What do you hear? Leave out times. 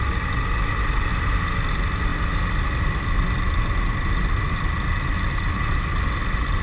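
KTM 1090 Adventure's V-twin engine running at a steady cruise under heavy wind rush.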